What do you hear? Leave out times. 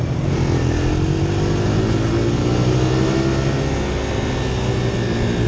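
Honda sport quad's engine heard from on board, revving up and down as it is ridden around a dirt track.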